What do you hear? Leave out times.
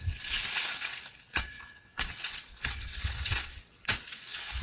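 Dry, dead asparagus ferns and weeds rustling and crackling as they are pulled up and broken by hand, with many sharp snaps of brittle stalks.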